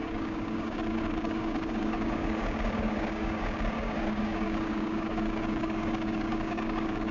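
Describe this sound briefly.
Steady, dense droning rumble with a held low two-note hum running through it.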